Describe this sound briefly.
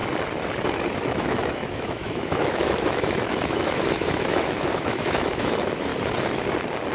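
A motorbike running at road speed, with a steady rush of wind and road noise over it.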